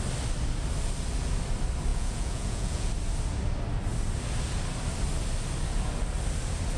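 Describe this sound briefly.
Steady, even rushing hiss of background noise with no distinct events in it.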